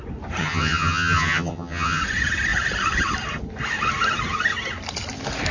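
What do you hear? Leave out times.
Spinning reel being cranked to retrieve line, a whirring whose pitch wavers with the cranking speed, broken by four short pauses. Low wind rumble on the microphone underneath.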